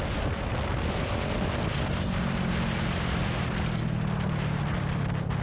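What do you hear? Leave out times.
A large motorcycle's engine running while on the move, with a rush of wind noise.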